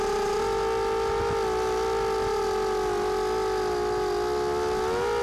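Steady whine of a hexacopter's six brushless motors (Tiger MN1806 2300kV) and propellers in flight, heard from on board. The pitch wavers a little about four and a half seconds in.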